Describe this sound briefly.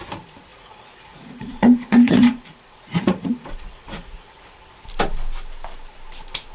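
Loose stones clacking and knocking against each other as they are set down and stacked around the foot of a bamboo post. The knocks are irregular, some coming in quick clusters and some with a dull thud.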